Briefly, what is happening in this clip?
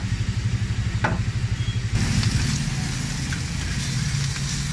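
Chopped pork sizzling on a flat street-taco griddle, with a metal spatula scraping and tapping as it turns the meat. A low steady rumble runs underneath.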